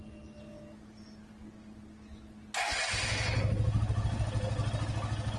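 Suzuki motorcycle engine started on the electric starter about two seconds in: a brief harsh crank, then the engine catches and settles into an even, pulsing idle.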